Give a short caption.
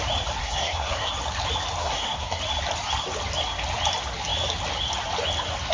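River water trickling and flowing.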